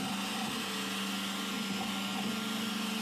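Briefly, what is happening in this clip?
BeTrue3D xBot 3D printer running a print: a steady fan hum under the whine of the stepper motors, which keeps shifting in pitch as the print head moves back and forth laying down infill.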